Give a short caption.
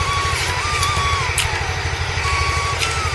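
A small engine running steadily nearby: a low rumble with a fast, even pulse. A few faint whistle-like calls sound over it.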